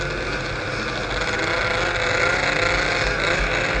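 Snowmobile engine running at racing speed, heard close up from onboard the sled, its pitch wavering slightly as the throttle changes.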